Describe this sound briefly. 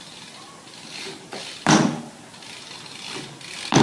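A BMX bike clattering and knocking on paving stones.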